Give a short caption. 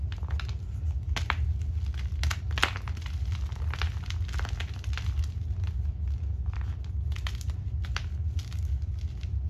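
Hands crushing and squeezing a soft block of gym chalk, giving irregular crunches and crackles as it crumbles.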